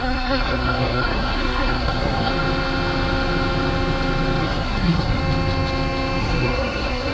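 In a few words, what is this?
lathe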